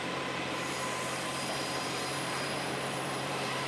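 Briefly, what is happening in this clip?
A diesel railcar pulling away and gathering speed, heard from inside the car: the engine runs with a steady drone over the rumble of wheels on rail.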